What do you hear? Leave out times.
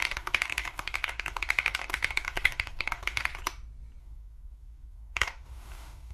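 Typing on an Epomaker GK96XS aluminum mechanical keyboard with lubed Holy Panda tactile switches, PE foam, a tape mod and neoprene case foam.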